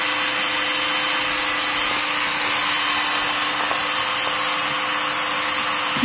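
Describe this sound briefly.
Corded electric drill running steadily with its trigger locked on, driving a drill-powered water pump.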